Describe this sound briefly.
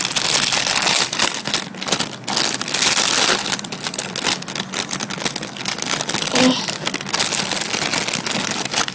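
Thin clear plastic bag crinkling and rustling with sharp crackles as it is opened and a squishy toy is pulled out.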